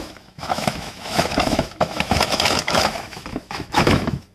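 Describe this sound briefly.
Cardboard action-figure packaging being crumpled and shoved into a plastic trash can.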